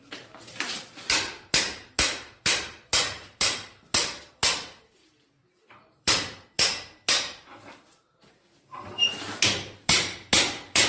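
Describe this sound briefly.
A hammer striking the steel Acrow prop and strongboy, knocking them tight into place.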